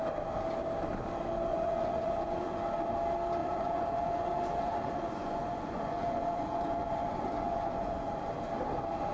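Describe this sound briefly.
Alstom Citadis tram heard from inside the driver's cab.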